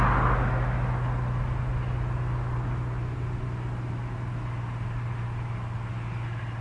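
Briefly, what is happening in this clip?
John Deere 7530 tractor's six-cylinder diesel engine droning steadily at constant pitch under ploughing load, heard from a distance.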